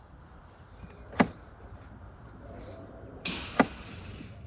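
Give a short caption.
Chef's knife chopping vegetables on a wooden cutting board.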